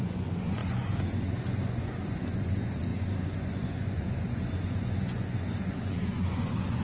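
A car engine idling close by: a steady low hum that holds even throughout.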